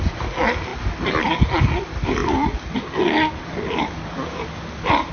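Galapagos sea lion calling in a run of short, repeated calls, about two a second, as it gets territorial.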